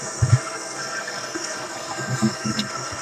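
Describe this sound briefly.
Jeweller's gas torch flame hissing steadily while heating a silver ring on a soldering block.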